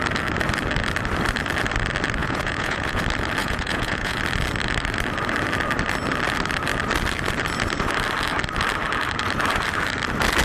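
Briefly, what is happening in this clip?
Steady wind and rattle noise on a mountain bike's action camera during a fast descent over a rough dirt trail, with constant clattering from the bumps.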